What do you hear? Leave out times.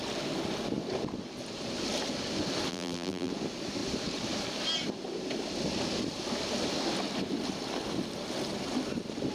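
Wind buffeting the microphone over a rough sea, with waves washing and breaking in a steady loud rush.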